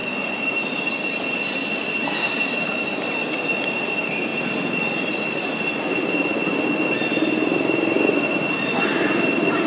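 Steady high-pitched insect drone holding one unbroken pitch, over a low, even background rumble that grows a little louder in the second half.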